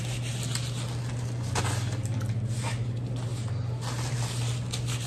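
A steady low hum, with a few faint clicks and a paper napkin rustling as chopsticks are handled and wiped.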